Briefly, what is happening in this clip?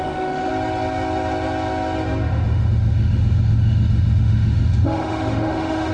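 CSX diesel locomotive's multi-note air horn sounding for a grade crossing.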